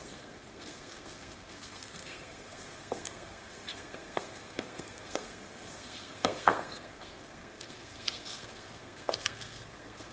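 Torn double-sided paper petals being rolled around a bamboo skewer by hand: soft paper rustling with scattered small clicks and taps, a few sharper taps about two-thirds of the way through.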